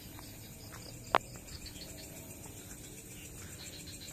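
Night chorus of crickets chirping in a steady rhythmic pulse, with a single sharp click just over a second in.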